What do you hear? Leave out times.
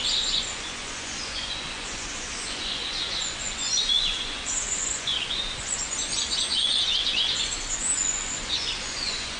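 Songbirds singing over one another, a busy mix of short whistled phrases, chirps and rapid trills with brief lulls between.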